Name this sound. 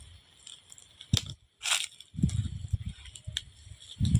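handling noise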